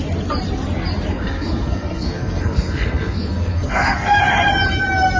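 A rooster crowing once: one drawn-out, slightly falling call of about a second and a half, starting about three and a half seconds in.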